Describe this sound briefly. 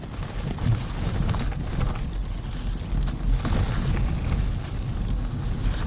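Mountain bike riding a rough off-road trail: a low rumble of wind on the microphone and tyres on the ground, with irregular knocks and rattles as the bike jolts over bumps, getting louder as it goes.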